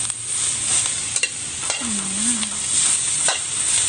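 Vegetables and chicken sizzling in a metal wok as they are stir-fried, with a spatula scraping and knocking against the pan a few times.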